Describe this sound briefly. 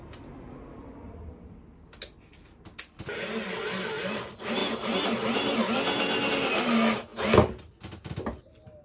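Cordless drill driving screws into pallet wood in three runs, the motor speeding up and slowing with the trigger. Between the runs, wooden pieces knock and clatter as they are handled.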